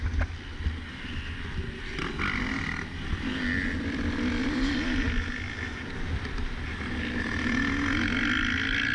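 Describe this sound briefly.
Dirt bike engine revving up and down as the rider accelerates and lets off.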